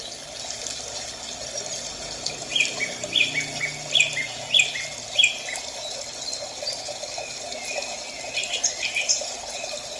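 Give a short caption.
Birds chirping in short quick runs of notes, several times over, over a steady background of running water.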